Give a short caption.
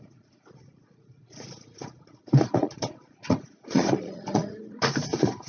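Cardboard shipping box and boxed dolls in plastic-windowed packaging being rummaged through.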